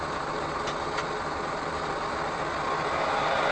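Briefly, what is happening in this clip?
Steady running noise of a vehicle heard from its cabin.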